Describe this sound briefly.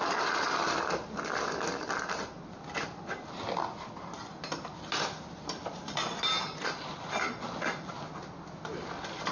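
Scattered metallic clinks and knocks as a small foil-wrapped charcoal starter on its stove base is handled and set onto a wire trivet stand on concrete.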